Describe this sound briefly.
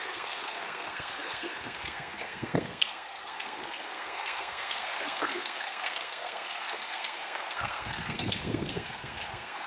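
Heavy thunderstorm rain pouring and splattering, a steady rush with scattered drop hits, driven by strong wind.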